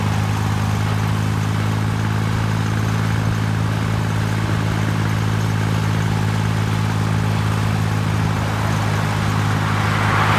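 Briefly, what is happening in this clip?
Kubota L2402DTM tractor's diesel engine running steadily on the road.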